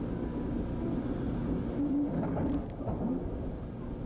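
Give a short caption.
Metrolink commuter train running along the track, heard from inside a passenger car: a steady rumble with a constant hum, broken by scattered short knocks from the wheels and rails.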